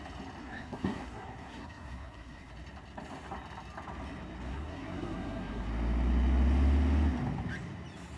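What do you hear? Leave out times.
Hino 500 FM260JD dump truck's six-cylinder diesel engine running while its raised bed tips out a load of coal.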